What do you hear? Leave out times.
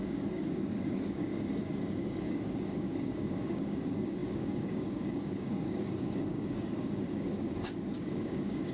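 Steady cabin roar inside a Boeing 737-800 in flight: engine and airflow noise heard from a passenger seat, with a few faint clicks.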